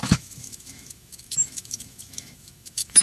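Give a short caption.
Disassembled Glock 27 pistol parts clicking and clattering as they are placed into a clear plastic dish.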